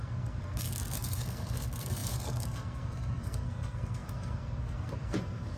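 Light rustling and handling of small plastic items and packaging over a steady low background hum, with one sharp click about five and a half seconds in.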